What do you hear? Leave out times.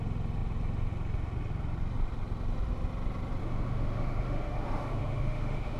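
Motorcycle engine running steadily while riding, heard from a microphone on the bike.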